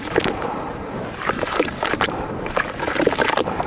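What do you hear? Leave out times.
Hands squelching and sloshing a wet, gritty grey sand slurry in a basin, with irregular wet crackles and splashes.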